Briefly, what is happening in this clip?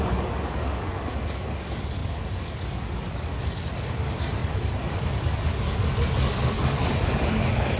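Freight cars of a CSX manifest train, mostly covered hoppers, rolling past close by: a steady, loud rumble of steel wheels on rail.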